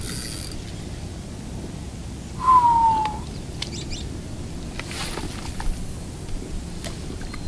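A line cast from a spinning rod into a lake: faint swishes and rustles with a few light clicks from the reel. One short whistle falls in pitch about two and a half seconds in.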